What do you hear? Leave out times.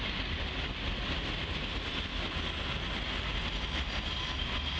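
Freight train of open-top wagons rolling past on the track beside the platform: a steady rumble and rattle of wheels on rail.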